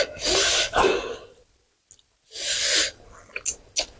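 A person sighing out hard twice, breathy and partly voiced, the gasping exhale of someone eating a very hot chili sambal. A few sharp mouth clicks follow near the end.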